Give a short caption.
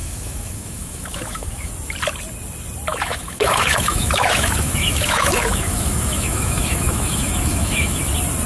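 Shallow muddy water splashing and sloshing as a child wades in and grabs at a fish.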